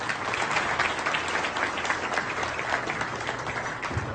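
Audience applauding, many people clapping at once; the applause thins out near the end.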